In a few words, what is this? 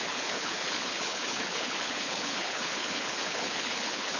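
water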